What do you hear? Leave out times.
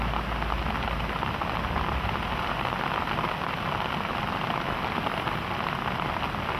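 Steady rain falling on broad Alocasia leaves and surrounding foliage: an even hiss dotted with many small drop ticks.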